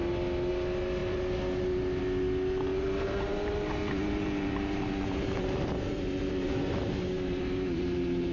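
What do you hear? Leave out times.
BMW S1000RR inline-four engine running at highway speed over wind rush.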